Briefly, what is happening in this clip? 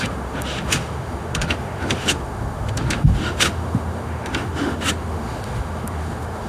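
Scattered light metallic clicks and ticks as the spindle nut on a trailer axle hub is worked loose with a hand tool.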